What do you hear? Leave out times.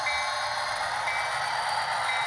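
Sound-equipped HO scale Bachmann SD40-2 model diesel sounding its horn from its small onboard speaker in the grade-crossing pattern: two long blasts, a short one and a long one, over the decoder's running engine sound.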